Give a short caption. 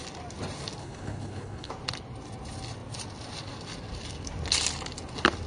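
Hands scraping and picking up broken concrete rubble, small chunks crunching and clacking against the slab.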